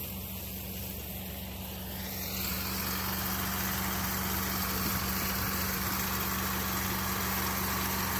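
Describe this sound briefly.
Mitsubishi combine harvester running steadily while it cuts standing rice, its engine and harvesting machinery giving a constant loud drone.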